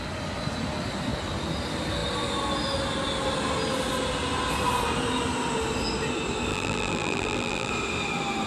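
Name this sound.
metro train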